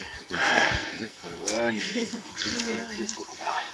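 Short murmured voice sounds and grunts with no clear words, bending in pitch, and a brief rustle about half a second in.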